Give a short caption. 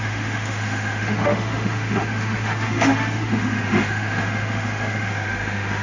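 Caterpillar backhoe loader's diesel engine running steadily as the backhoe arm digs a pit, with scattered knocks and clunks from the bucket and linkage.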